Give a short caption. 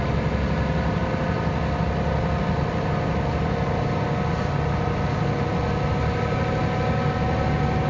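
Mercedes-Benz O 405 G articulated city bus's horizontal six-cylinder diesel idling steadily, with a higher whine that drops out and comes back a few times.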